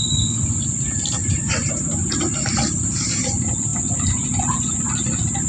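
Insects trilling steadily in the background, over a low steady rumble, with a few faint ticks.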